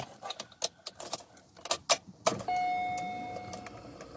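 Several sharp clicks as the ignition key is turned in a BMW E53 X5 and its electrics switch on. About two and a half seconds in, a single chime sounds from the instrument cluster and fades away. The car is still locked out by the immobiliser, asking for its emergency code.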